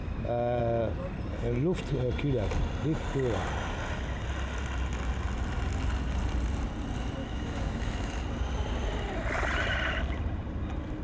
Maribor, Pristaniska ulica - model car specialist explains
the pilot explains some details about the control cars
Maribor, Slovenia, 1 August 2012, 19:10